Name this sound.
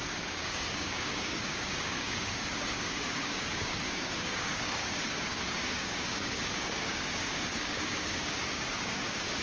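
water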